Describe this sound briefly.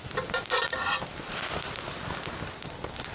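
Small campfire crackling.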